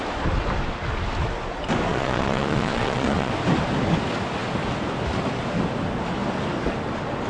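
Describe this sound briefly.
River rapids rushing and splashing past a drift boat running a riffle, with wind rumbling on the microphone in irregular gusts.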